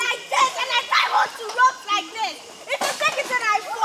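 Children's voices talking and calling out in quick, broken bursts throughout.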